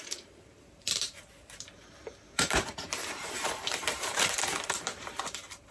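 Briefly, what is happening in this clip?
Mail packaging being unwrapped by hand.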